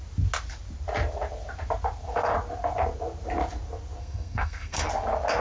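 Light knocks, clicks and rustling from kittens playing and being handled, busiest about half a second in and again about four and a half seconds in.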